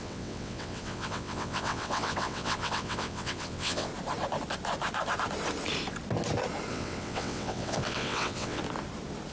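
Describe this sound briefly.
Bare fingers rubbing shoe cream into a black leather shoe: faint scratchy rubbing strokes that come in spells.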